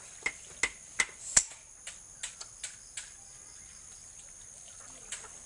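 A metal blade chopping and prying at a fresh coconut's fibrous husk: a run of sharp, irregular knocks through the first three seconds, then two more near the end. Insects keep up a steady high chirring behind.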